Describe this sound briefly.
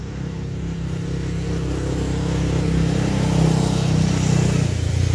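A motor vehicle's engine running and passing close by.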